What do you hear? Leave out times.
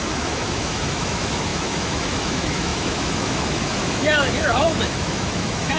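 Rice mill machinery running, a steady, even noise with no rhythm.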